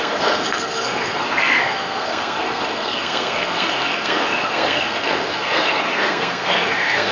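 Small birds chirping over and over in the background, short high calls through the whole stretch, with one sharp click a little under half a second in.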